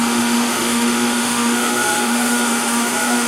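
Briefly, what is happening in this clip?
Mondial countertop blender running steadily at one speed, blending a liquid cake-style batter of milk, eggs, butter and oil, with a steady motor hum.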